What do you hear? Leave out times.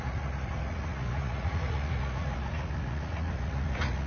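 Heavy diesel engines of a dump truck and a backhoe loader running steadily.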